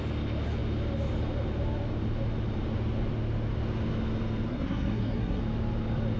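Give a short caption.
Small propeller plane's engine droning steadily and loudly, heard from inside the cabin in flight, with rushing wind over it.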